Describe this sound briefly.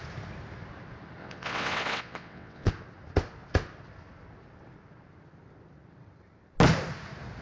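Aerial firework shells bursting over the display.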